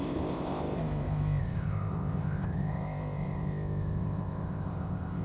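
Motorcycle engine running on the road, its pitch rising and falling with the throttle, over wind and road noise. A thin whine dips and rises in pitch above it.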